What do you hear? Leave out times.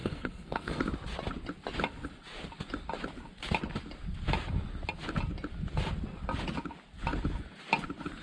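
Footsteps crunching in snow, an irregular run of short crunches, with wind rumbling on the microphone.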